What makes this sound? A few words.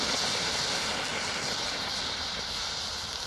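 Bengal flare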